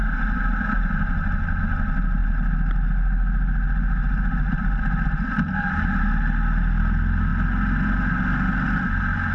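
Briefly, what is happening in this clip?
Cruiser motorcycle running steadily at road speed, its engine hum mixed with wind and road noise.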